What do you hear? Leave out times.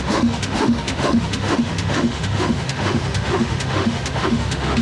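Old black Ruston Hornsby-type stationary diesel engine running steadily.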